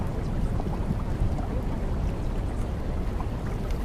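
Steady rain falling: a constant even hiss with scattered drops ticking through it.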